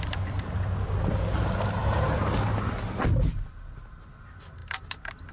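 A car door shuts with one heavy thump about three and a half seconds in. Before it there is a steady outside rumble, and after it the sound drops to a quiet, closed cabin with a few light clicks.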